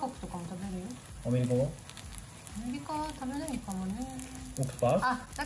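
Casual Japanese conversation in short spoken phrases, over the faint sizzle of takoyaki frying in oil in a takoyaki pan.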